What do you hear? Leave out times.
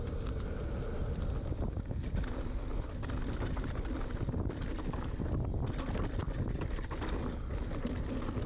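Wind buffeting the microphone on a mountain bike descending a rocky dirt singletrack, with the tyres crunching over loose stones and the bike knocking and rattling over bumps.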